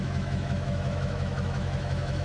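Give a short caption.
Chevrolet Silverado 2500's Duramax LB7 turbo-diesel V8 idling steadily, a constant low engine hum.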